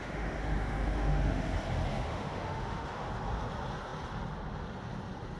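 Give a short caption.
A car driving through floodwater on a road, its tyres hissing through standing water.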